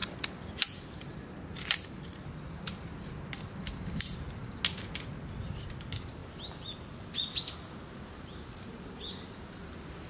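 Sectioned metal tent poles clinking as they are fitted together and handled: sharp metallic clicks about once a second through the first half. A few short bird chirps follow near the end.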